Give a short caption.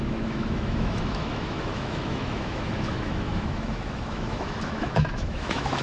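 Wind buffeting the microphone over water washing around rocks in the shallows, a steady rushing noise.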